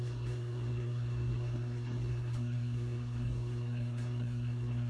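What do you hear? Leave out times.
Electric garage door opener running while the sectional door rolls up: a loud, steady motor hum with occasional clicks and rattles from the door and its rollers.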